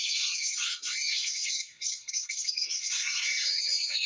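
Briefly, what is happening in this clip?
Rainbow lorikeets chattering: a dense, fast stream of high chirps and squeaky calls.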